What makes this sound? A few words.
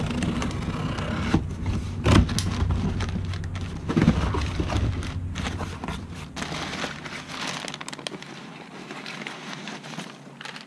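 cardboard box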